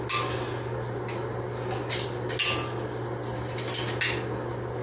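Pliers clicking against the metal threaded rod and lock nut of a bathtub trip-lever drain linkage as the seized nut is worked loose: a few sharp metallic clinks with a short ring, over a steady low hum.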